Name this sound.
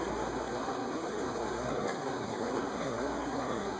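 background noise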